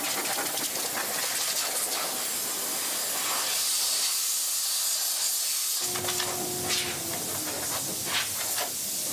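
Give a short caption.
Compressed-air blow gun hissing steadily as it blows dust out of a train's passenger-door operating mechanism.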